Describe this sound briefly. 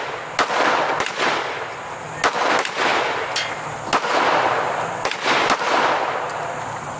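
Pistol gunshots, a Beretta Pico .380 ACP pocket pistol among them, each sharp crack trailing a short echo. A few spaced shots come first.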